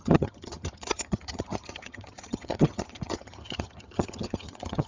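Close-miked eating of bony fish: irregular wet mouth clicks and smacks as meat is chewed and sucked off the small bones, with a few louder thuds and chopstick clicks against a metal bowl.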